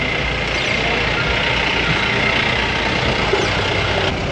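Jeep engine running steadily at low speed, heard from inside the cabin as a continuous low rumble.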